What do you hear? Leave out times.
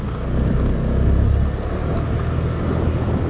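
Motorcycle engine running while riding on the road: a steady low rumble.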